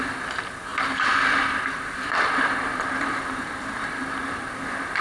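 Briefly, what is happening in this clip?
Ice hockey play on the rink: several sharp clacks of sticks and puck.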